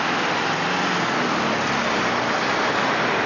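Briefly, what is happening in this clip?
Heavy road traffic going round a roundabout: the steady noise of lorry diesel engines and tyres as a loaded car transporter and articulated lorries pass, with a van and cars among them.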